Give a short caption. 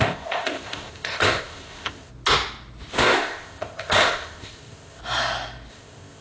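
Irregular wooden knocks and clunks, over a dozen, some loud and some faint, from tools and hardware being handled inside a plywood kitchen base cabinet.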